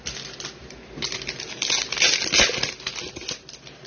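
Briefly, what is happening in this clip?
A trading card pack's foil wrapper crinkling and tearing as it is ripped open by hand.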